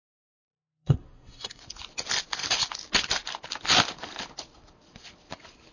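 Foil wrapper of a Panini NBA Hoops basketball card pack crinkling and tearing as it is ripped open, along with cards being handled. The sound starts about a second in with a single knock, after a dead-silent start, and the crinkling is loudest in the middle.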